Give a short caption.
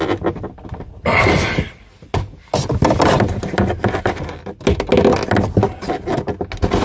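A black plastic faucet retaining nut being unscrewed by hand from the faucet's threaded tailpiece under the sink, making rapid clicking and knocking of plastic on plastic.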